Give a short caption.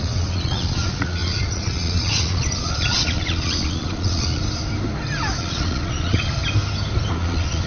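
Many birds chirping and calling, including a short rapid trill, over a steady high hiss and a low hum.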